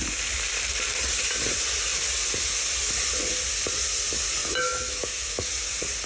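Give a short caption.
Chopped tomatoes tipped into a hot metal saucepan of goat meat and onions frying in oil.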